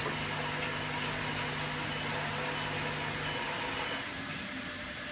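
10 ml eye drop filling and capping machine running: a steady mechanical hum with a hiss over it. One low humming tone drops out about three and a half seconds in, and the sound cuts off abruptly near the end.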